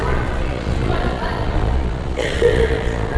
vancouver, west hastings, simon fraser university, moving stair
in the simon fraser university, first floor, the steady sound of the moving stairs, some people coming upwards
soundmap international
social ambiences/ listen to the people - in & outdoor nearfield recordings